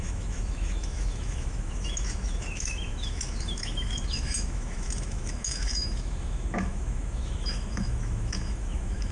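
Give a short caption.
Metal clinks and taps of a crankcase-splitter tool being handled and positioned on a Honda NSR 125 R engine's crankcase.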